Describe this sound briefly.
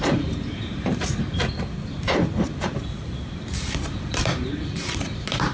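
A stack of baseball cards being flipped through by hand, one card at a time.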